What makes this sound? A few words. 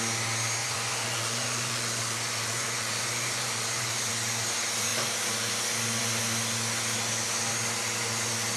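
sander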